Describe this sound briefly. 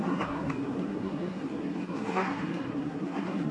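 Excavator engine running steadily while its bucket tears at a masonry wall.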